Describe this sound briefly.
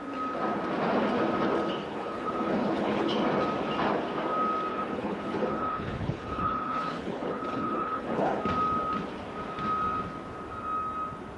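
CAT 374F hydraulic excavator digging blasted quarry rock: rocks knocking and scraping against the bucket over the running diesel engine.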